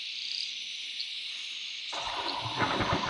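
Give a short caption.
Steady drone of a cicada chorus.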